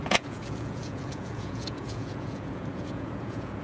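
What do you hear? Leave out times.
Plastic push-pin clips on a car's radiator support cover being pried and worked loose with a small tool.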